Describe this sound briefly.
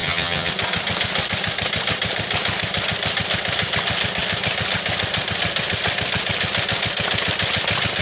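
Paddy-field hand tractor engine running with a steady rapid beat, growing gradually louder.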